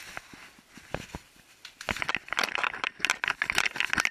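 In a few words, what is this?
camera mount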